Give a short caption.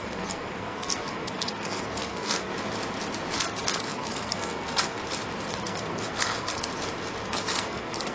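A Rubik's 5x5 cube's plastic layers being turned by hand: irregular clicks and clacks in two flurries.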